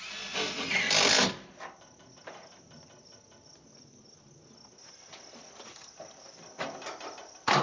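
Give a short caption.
Cordless drill driving screws into corrugated sheet-metal panels.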